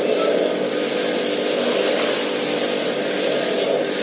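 Steady background hum and hiss with no distinct knocks or clicks.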